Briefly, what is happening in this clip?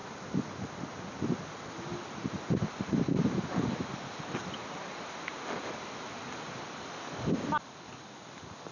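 Footsteps on a leaf-strewn dirt path, irregular rustles and soft thuds.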